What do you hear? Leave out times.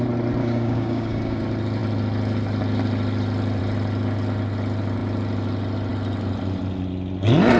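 Chevrolet C8 Corvette's 6.2-litre V8, fitted with Paragon Performance sport catalytic converters and the stock exhaust, starts up and holds a high idle.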